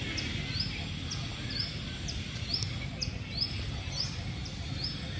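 A bird repeating a short, high chirp at a steady pace, a little under twice a second, over a steady low outdoor rumble.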